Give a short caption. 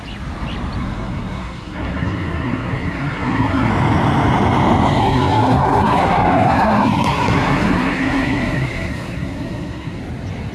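A vehicle passing by.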